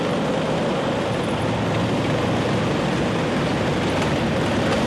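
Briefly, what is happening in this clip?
Motor vehicle running: a steady noisy rush of engine and travel noise.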